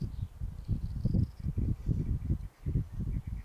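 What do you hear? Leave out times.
Carving knife shaving small chips off a hand-held wooden figure: a quick, irregular run of short, dull strokes.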